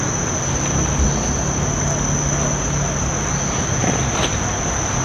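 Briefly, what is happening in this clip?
Steady, unbroken high-pitched drone of an insect chorus in the forest.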